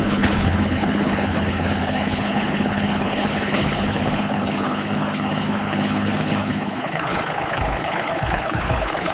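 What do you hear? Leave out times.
Carlton stump grinder's engine running steadily.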